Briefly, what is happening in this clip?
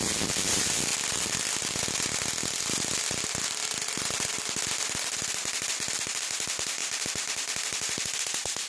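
Spark-gap Tesla coil running: a loud, rapid crackling buzz of sparks firing.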